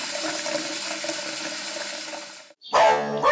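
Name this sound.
dog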